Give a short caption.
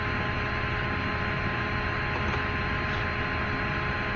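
Steady background hum and hiss with several fixed tones, and a few faint clicks now and then.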